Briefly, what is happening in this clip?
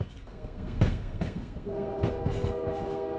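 Train running on rails, its wheels clattering over the joints in an uneven rhythm.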